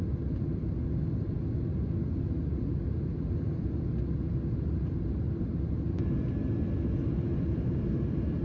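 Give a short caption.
Steady low rumble of engine and airflow noise heard inside the cabin of a Boeing 767-300ER.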